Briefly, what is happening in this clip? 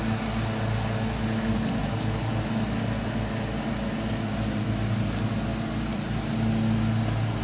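A steady low motor hum with overtones, holding an even level throughout, over a faint haze of wind noise.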